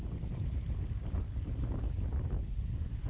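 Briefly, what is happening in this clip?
Strong wind buffeting the camera microphone, a steady low rumble, with choppy water lapping against the kayak's hull.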